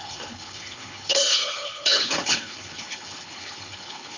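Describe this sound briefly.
Chicken and spices frying in an aluminium kadai with a steady low sizzle.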